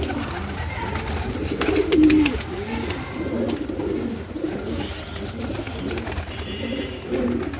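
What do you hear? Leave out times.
A flock of domestic pigeons cooing, many low coos overlapping without a break.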